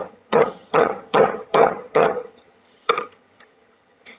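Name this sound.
mallet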